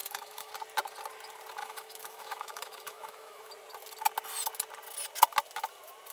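Handling noise from flat-pack cabinet parts and cardboard: scattered clicks, rubs and light knocks at no steady rhythm, with a few sharper clicks in the second half.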